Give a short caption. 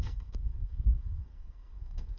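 Scattered sharp clicks and knocks.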